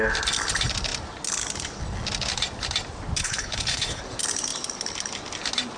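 Metal handcuffs being ratcheted closed around a person's wrists: several quick runs of rapid clicking as the cuff arms are pushed through the locks.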